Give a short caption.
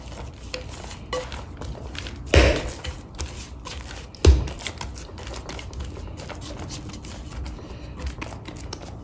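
A hand rubbing oil over a ball of bread dough in a glass bowl: soft sticky rubbing and small clicks, with a few sharp knocks of the glass bowl.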